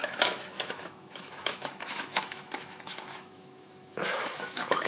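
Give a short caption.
Handling noise from a Dunlop Cry Baby Mini wah pedal and its cardboard box being moved about: a scatter of light, irregular clicks and knocks.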